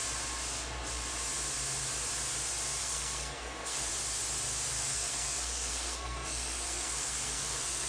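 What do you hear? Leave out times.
Drum floor sander making a coarse 60-grit first cut across a maple floor, together with a dust-containment vacuum running. Loud and steady.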